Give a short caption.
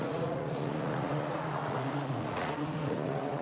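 Several small saloon race cars' engines revving hard together, their pitches rising and falling as the pack passes close, with some tyre squeal.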